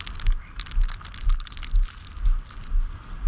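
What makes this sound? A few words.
footsteps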